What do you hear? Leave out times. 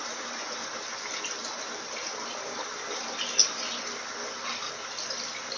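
Electrolux Turbo Economia LTD15 top-load washing machine on its spin cycle: a steady rushing noise of the basket spinning and water being spun out of the clothes and draining.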